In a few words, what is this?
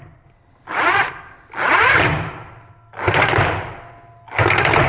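power driver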